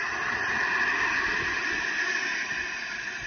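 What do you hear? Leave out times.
Radio-controlled model jet's engine running with a high whine, wavering with throttle as it taxis.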